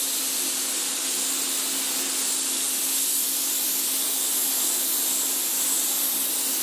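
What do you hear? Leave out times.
Gravity-feed paint spray gun hissing steadily as it sprays paint, over a steady low hum.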